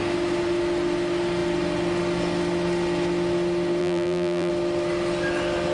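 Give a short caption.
Horizontal cardboard baler's hydraulic power unit running with a steady, loud hum while the machine automatically feeds and compresses waste paper.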